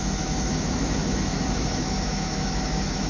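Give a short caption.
Heliner CNC router running with its axes moving and the spindle off: a steady low hum and hiss with a faint steady tone, barely louder than the workshop's background noise.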